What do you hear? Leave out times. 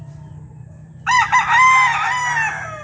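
Roosters crowing.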